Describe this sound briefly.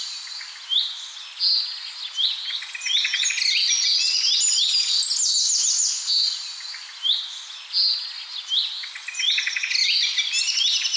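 Songbirds chirping and singing.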